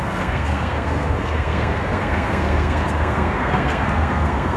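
Seaside ambience: a steady low rumble of wind on the microphone over the even wash of choppy water.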